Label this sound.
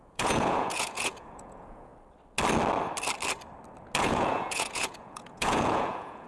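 shotgun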